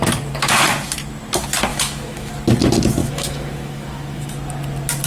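Scattered light clicks and taps from handling a partly opened smartphone and small hand tools on a repair mat, with a cluster about half a second in and another about two and a half seconds in.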